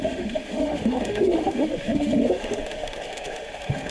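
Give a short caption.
Water heard through a submerged camera.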